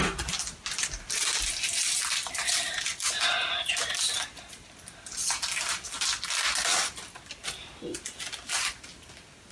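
Foil Pokémon booster pack wrapper being torn open and crinkled by hand, in two spells of rustling and tearing, the second the louder.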